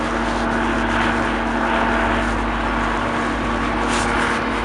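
AGC bimode railcar running on its diesel engines as it comes slowly closer: a steady engine hum.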